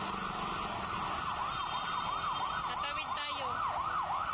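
Ambulance siren in a fast yelp, its pitch rising and falling about three times a second, coming in about one and a half seconds in. Under it is a steady wash of street traffic noise.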